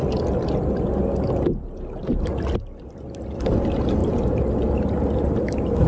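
Steady low rushing noise of wind and water around a kayak on open water, with scattered faint clicks. It drops away briefly twice, about two and three seconds in.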